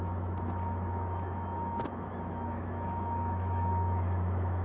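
Steady low drone of idling Metra diesel locomotives in an enclosed train shed, with a thin high whine above it and one sharp click about two seconds in.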